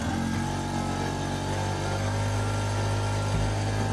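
Small Tiger two-stroke portable generator catching on a pull of its recoil starter right at the start, then running steadily at an even speed.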